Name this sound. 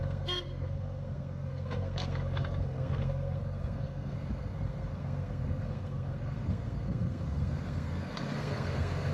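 diesel engine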